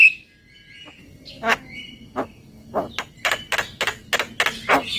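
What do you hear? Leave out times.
Male Javan myna (jalak kebo) singing in bursts of rapid, harsh chattering notes.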